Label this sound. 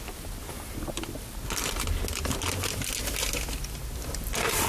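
plastic bag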